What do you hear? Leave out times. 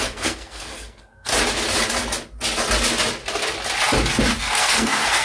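Rolling pin and hands working Flammkuchen dough on a floured worktop: scratchy scraping noise in several stretches broken by short pauses.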